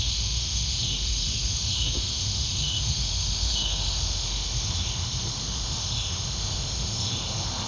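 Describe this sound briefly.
Steady, high-pitched chorus of insects such as crickets at dusk, with a low rumble underneath and a few faint clicks.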